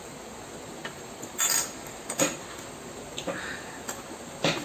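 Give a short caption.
Small candy-coated chocolates clinking one at a time onto a ceramic plate as they are dropped from a straw.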